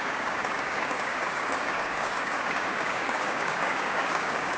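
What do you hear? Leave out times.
Audience applauding.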